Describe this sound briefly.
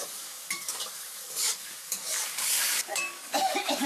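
Green chillies and sliced onions sizzling in hot oil in an iron kadai, stirred with a spatula.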